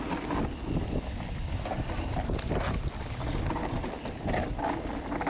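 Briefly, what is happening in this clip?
Wind buffeting the microphone during a mountain bike descent on a dirt forest trail, with a constant rumble and frequent knocks and rattles from the tyres and bike over the rough ground.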